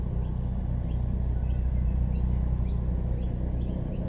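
Birds chirping: short high chirps repeated about twice a second, coming faster near the end, over a steady low rumble.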